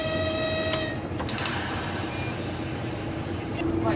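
A diesel locomotive's horn sounding one steady note, heard from inside the cab over the engine's low running rumble; the note cuts off about a second in, a few clicks follow, and a lower steady tone starts near the end.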